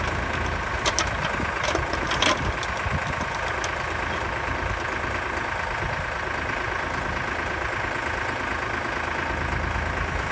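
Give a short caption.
Kioti tractor's diesel engine running steadily while the log loader's crane is worked.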